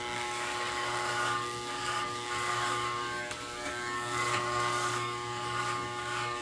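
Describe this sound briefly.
Corded electric dog clippers running with a steady, even hum, their blades cutting through thick chest hair with an uneven, rougher sound that comes and goes as they are pushed through it.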